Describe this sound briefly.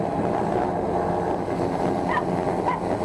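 The 13-horsepower engine of a high-pressure sewer jetter runs steadily under load, pushing water through the hose into the drain pipe at close to 300 bar.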